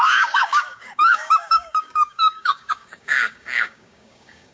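High-pitched human laughter in quick squealing bursts, breaking into a couple of breathy, wheezing gasps about three seconds in.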